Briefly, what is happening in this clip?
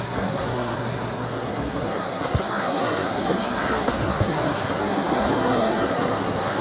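Wind rushing over the microphone and small waves washing at the water's edge, a steady noise with a few small gusts.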